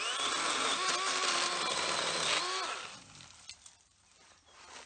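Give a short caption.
Dewalt DCM565 18-volt cordless chainsaw cutting through a green branch.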